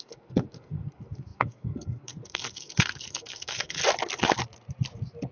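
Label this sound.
card pack wrapper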